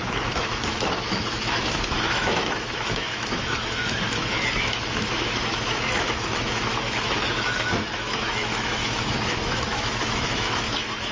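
A fishing boat's engine running steadily under a constant rush of splashing water, with scattered knocks and slaps as pole-caught tuna are hauled aboard.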